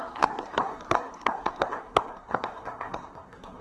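Hand clapping from a few people, about three claps a second, thinning and fading toward the end: applause for a break just completed.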